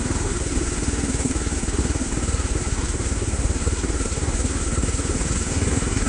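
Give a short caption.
Trials motorcycle engine idling steadily.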